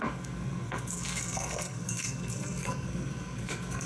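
Tea being poured into a cup, with a trickle, drips and small clinks of crockery over a faint steady low hum.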